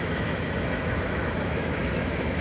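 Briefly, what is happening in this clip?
Freight train of covered grain hopper cars rolling past with a steady rumble of wheels on rail.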